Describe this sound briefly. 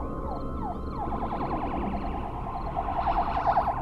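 Several emergency-vehicle sirens wailing at once, their pitches rising and falling slowly and crossing over each other.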